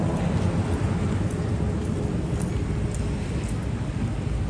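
City street ambience: steady noise of road traffic.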